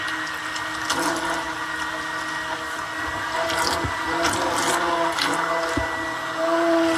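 Handheld immersion blender running steadily in a tub of liquid orange-juice marinade, a motor hum with a high whine over it. A few sharp clicks come and go as the shaft is moved around the container.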